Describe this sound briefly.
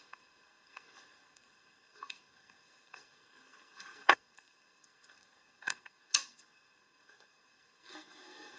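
Diagonal cutters snipping component leads on an old tube radio's circuit board, among scattered sharp clicks and knocks of hand tools and the metal chassis being handled.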